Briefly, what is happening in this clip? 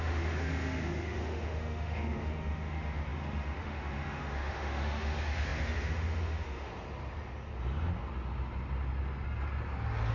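Diesel engines of big-rig semi trucks passing close by one after another in a slow convoy, with a deep engine hum that shifts as each truck goes by and steady tyre noise on the road.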